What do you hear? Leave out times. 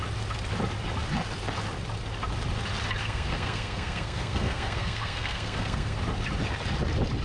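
Claas Arion 650's 6.8-litre six-cylinder diesel pulling steadily under ploughing load, with a constant rushing and crackling of soil turning over the Lemken five-furrow reversible plough's bodies.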